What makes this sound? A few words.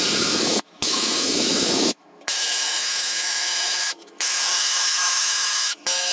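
jigsaw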